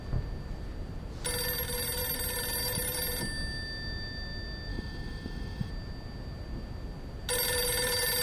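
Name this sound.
telephone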